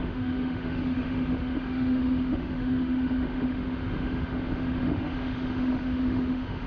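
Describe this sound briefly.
Motorcycle engine running at a steady road speed, with wind noise on the microphone.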